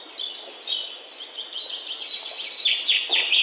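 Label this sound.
bird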